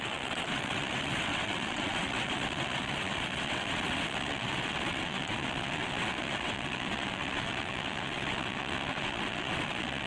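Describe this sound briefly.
Floodwater from a lake spillway rushing and churning over rocks in a steady, loud wash, the channel running high after heavy rain.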